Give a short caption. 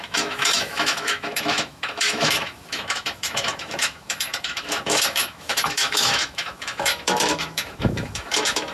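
Steel skid plate and its bolts clanking, scraping and rattling as the plate is handled and lifted into place under a Jeep.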